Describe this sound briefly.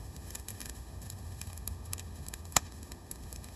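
Wood fire crackling.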